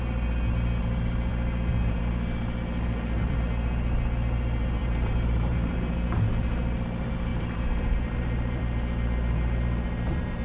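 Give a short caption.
A fishing boat's engine running steadily with a deep, even hum.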